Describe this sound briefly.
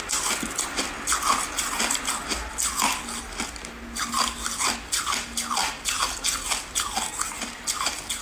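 Frozen buckwheat ice being bitten and chewed: a run of irregular sharp crunches and crackles.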